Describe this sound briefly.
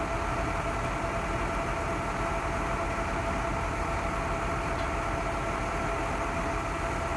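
Fire engine running steadily at the scene.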